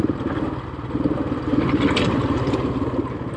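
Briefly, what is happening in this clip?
Quad bike engine pulling hard in long bursts of throttle and dropping back between them, with a few sharp knocks from the trail.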